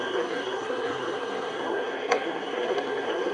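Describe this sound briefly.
Stand mixer with a paddle attachment running steadily on low, beating egg into creamed butter and sugar in a metal bowl. Two sharp clinks come over it.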